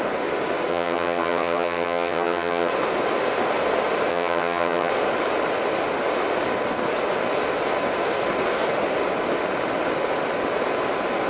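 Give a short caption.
Onboard sound of a Delta Speed XS RC flying wing. Its motor and propeller whine steadily at low speed.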